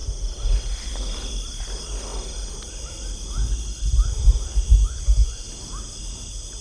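Night chorus of crickets and other insects, a steady high-pitched trill, with a run of short rising chirps from about two to five seconds in. Low bumps of handling noise on the microphone come and go, loudest around three and a half to five and a half seconds in.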